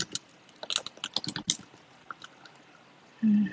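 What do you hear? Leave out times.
Computer keyboard being typed on: quiet keystroke clicks in irregular runs, pausing briefly.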